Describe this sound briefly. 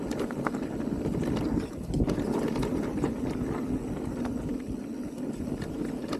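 Radon DEFT 10 electric mountain bike ridden down a rough trail: steady tyre rumble over dirt and roots with many rattles and knocks from the bike.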